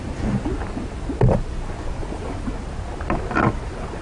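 Light knocks of plastic bowl lids and dishes handled on a wooden picnic table: one sharp knock about one and a half seconds in, then two more close together near the end.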